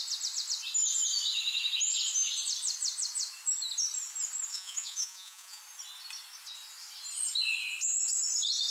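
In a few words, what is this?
songbird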